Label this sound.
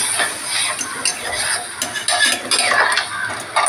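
spatula in pan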